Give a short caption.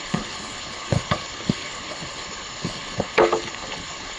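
Machete working bamboo: a few separate sharp knocks.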